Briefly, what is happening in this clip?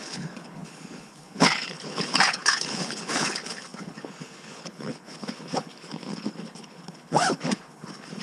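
Climbing gear, rope and spray-paint cans being handled and packed into a backpack on snow: irregular rustling of bag fabric with many sharp knocks and clinks.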